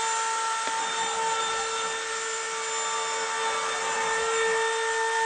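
CNC router running a carving program: a steady high whine from the spindle over a rushing hiss.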